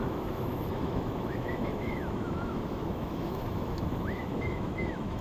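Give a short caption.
Steady rushing wind on the microphone.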